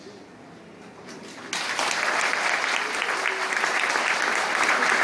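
A large audience of children starts clapping suddenly about one and a half seconds in, after a brief lull, and the dense applause keeps going.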